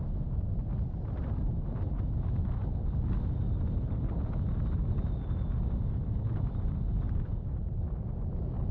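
Wind buffeting the microphone of a moving vehicle: a loud, steady low rumble with road and engine noise beneath, and a faint high whine for a few seconds in the middle.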